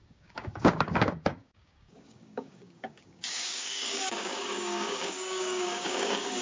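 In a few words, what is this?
angle grinder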